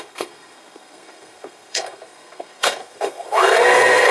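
Electric sewing machine starting up about three and a half seconds in and running steadily as it stitches a seam through a pair of quilt fabric pieces. Before it, a few light clicks as the fabric is handled.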